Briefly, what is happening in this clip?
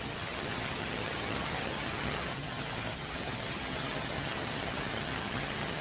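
Steady rush of a wide waterfall pouring over a rock ledge into a pool.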